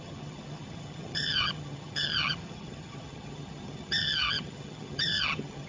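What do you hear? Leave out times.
Common tern calling: a series of about twenty harsh, downslurred calls.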